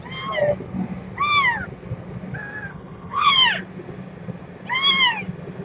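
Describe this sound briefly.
Newborn kitten mewing.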